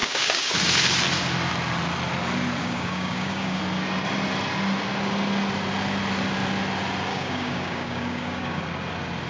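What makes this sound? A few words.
chainsaw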